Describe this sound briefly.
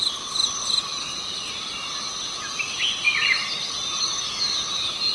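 Steady high insect drone.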